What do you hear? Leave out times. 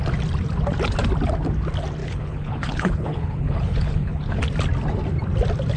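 Small boat drifting on open water: a steady low rumble with scattered light clicks and knocks.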